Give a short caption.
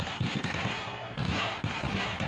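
Firecrackers going off in a dense, unbroken barrage.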